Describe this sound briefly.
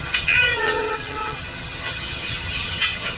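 A series of meow-like wailing calls.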